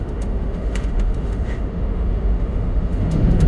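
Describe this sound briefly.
Steady road and tyre noise with engine drone heard from inside a Kia car cruising at about 80 km/h.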